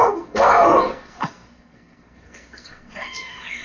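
A man letting out two loud, strained wordless yells in the first second, then a single sharp knock about one and a half seconds in. A faint, high, wavering whine follows near the end.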